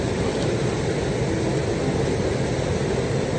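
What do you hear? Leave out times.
Electric motor and geared drivetrain of a radio-controlled scale rock crawler running steadily as it climbs over rock.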